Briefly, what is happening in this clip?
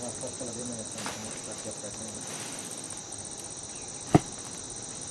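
A steady, high-pitched insect chorus. A handful of sharp clicks or snaps are scattered through it.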